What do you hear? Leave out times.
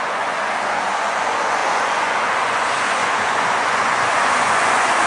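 City street traffic: a steady rush of tyre and engine noise from passing vehicles, growing gradually louder.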